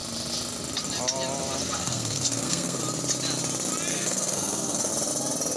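Busy outdoor market din: a motorcycle engine running over a steady background of traffic noise, with short snatches of voices.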